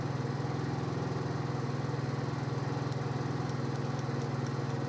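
Viper Storm scooter's single-cylinder four-stroke 139QMB engine idling steadily.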